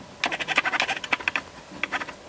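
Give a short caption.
Bearded Collie mother with her four-day-old puppies: irregular bouts of rapid soft wet clicking from licking and suckling, with some panting.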